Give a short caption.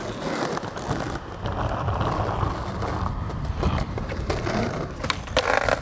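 Skateboard wheels rolling over stone paving, with a run of sharp clacks from the board popping, hitting and landing.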